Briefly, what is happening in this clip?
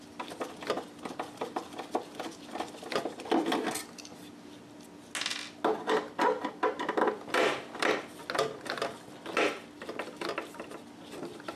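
Metal parts of a George Foreman Evolve grill being handled and worked apart by hand: irregular clicks, taps and light clatter of metal on metal, coming in clusters with short pauses between.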